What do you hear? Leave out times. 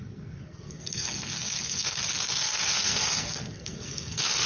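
Dry, grainy sand-cement lumps crumbled between bare fingers, the grains sifting and crackling onto crinkly paper and into a plastic basin, with the paper crinkling as it is handled.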